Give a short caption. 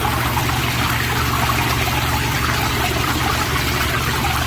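Water pouring from a pipe into a koi pond, splashing steadily on the surface in an unbroken rush that stays level throughout.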